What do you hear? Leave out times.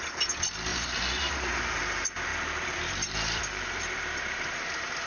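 Heavy diesel engines of a tipping dump truck and a road roller working close by.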